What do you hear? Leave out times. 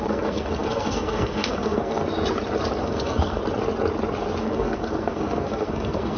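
Pork curry simmering in an aluminium pot, a steady bubbling, with a few light crackles as mustard leaves are pressed down into it.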